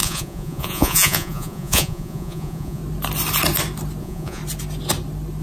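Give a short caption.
A deck of tarot cards being shuffled by hand: a series of short, separate snaps and rustles of card on card, with brief quiet gaps between them.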